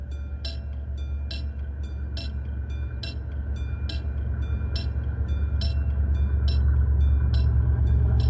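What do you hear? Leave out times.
Level-crossing warning bell dinging in a quick, even rhythm while a Mugunghwa-ho passenger train's diesel locomotive drones closer and louder.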